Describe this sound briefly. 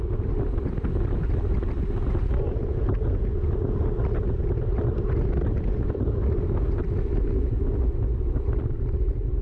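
Wind rushing over the microphone of a racing cyclist's camera at race speed: loud, steady wind noise.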